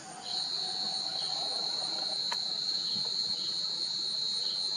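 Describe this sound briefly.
Forest insects trilling.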